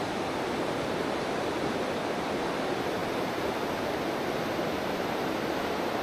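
Steady rush of a mountain river pouring over a rocky riffle, an even, unbroken water noise.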